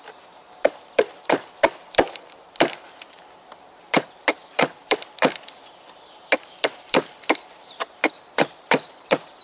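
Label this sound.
axe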